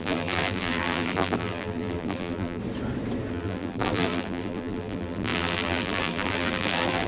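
Rustling and handling noises with scattered sharp knocks and clicks, as gear is moved about, growing busier in the last couple of seconds.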